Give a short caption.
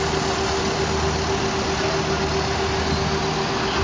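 Police vehicle engine idling: a steady, unchanging hum with a constant mid-pitched tone over it.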